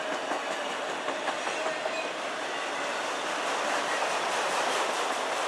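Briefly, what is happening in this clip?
Autorack cars of a CN freight train rolling past: steady rumble of steel wheels on rail, with the wheels clicking over rail joints.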